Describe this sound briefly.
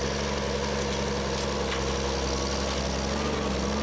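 Claas Xerion 3800 tractor's diesel engine running steadily under load while working a field.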